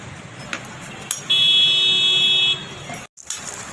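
A vehicle horn from busy street traffic sounds one steady, high-pitched honk lasting a little over a second, over the general noise of the street, with a few sharp clicks before it.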